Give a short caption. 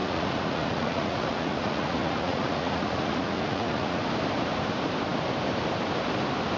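Steady, loud rushing of a mountain creek's white-water cascade pouring over boulders and logs.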